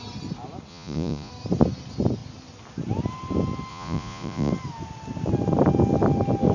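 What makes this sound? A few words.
ducted fan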